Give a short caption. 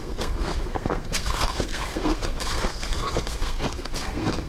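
Close-miked crunching of shaved ice being chewed: a steady, irregular run of sharp crunches and crackles.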